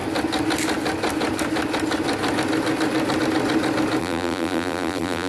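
Electric sewing machine stitching a seam at a steady speed: a constant motor hum under rapid, even needle clicks.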